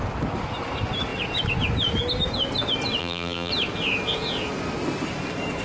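A songbird singing a quick run of short, high chirps, starting about a second in and lasting about four seconds.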